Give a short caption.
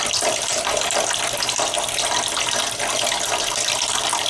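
Paratha frying in a pan: a steady sizzle with fine crackling.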